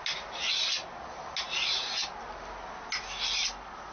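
Steel knife blade being sharpened freehand on a sharpening stone: about three rasping strokes, each marked by a sharp click as the blade meets the stone. The edge is still too dull to cut, so the strokes come at a quicker pace.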